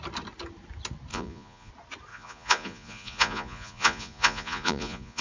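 Starting crank of a 1930s Fordson tractor being swung by hand, giving sharp, irregular clacks about once or twice a second, loudest in the second half. No engine rhythm builds up: the cold engine turns over without firing.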